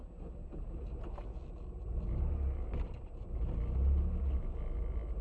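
Car cabin noise picked up by a dashcam microphone: a steady low engine and road rumble that swells a couple of times, with a few faint ticks and a thin high whine.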